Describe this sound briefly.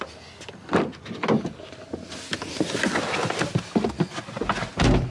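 A car door being handled: scattered clicks and knocks.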